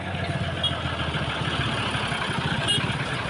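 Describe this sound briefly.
Crowd voices and road traffic at a roadside.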